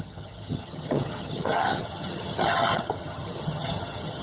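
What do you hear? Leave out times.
Wooden spatula stirring and folding rice and vegetables in a frying pan, a short scrape with each stroke at irregular intervals, over a faint steady sizzle from the hot pan.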